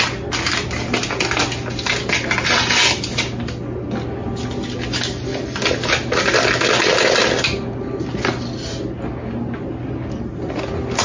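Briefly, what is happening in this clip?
Pudding-mix boxes and their paper inner packets being opened, torn and shaken out, with dry powder poured into a glass bowl.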